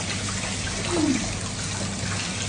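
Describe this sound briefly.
Kitchen tap running steadily into a sink while dishes are washed by hand, with a few light knocks of crockery against the sink.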